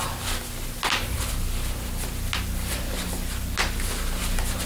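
Three sharp single clicks about a second apart, the first the loudest, while a patient's ankle is pulled in chiropractic leg traction, over a low steady hum.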